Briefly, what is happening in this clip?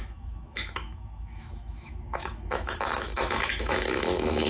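Congo African grey parrot making a run of sharp clicks.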